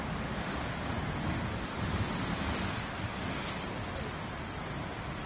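Steady wash of ocean surf on the rocky shore below, with wind gusting on the microphone.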